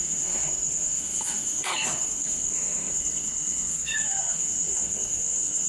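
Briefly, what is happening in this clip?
Young kitten meowing.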